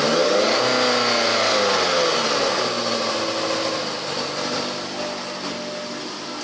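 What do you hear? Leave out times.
A steady hum.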